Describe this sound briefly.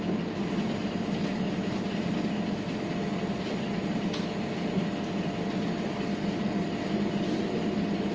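Steady low hum of room background noise.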